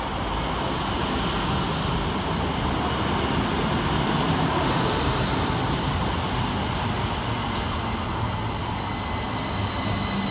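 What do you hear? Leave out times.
Northern Class 333 electric multiple unit, a Siemens Desiro, arriving and running past at close range as it slows for the platform.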